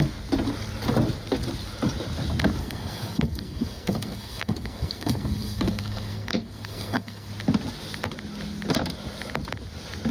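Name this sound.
footsteps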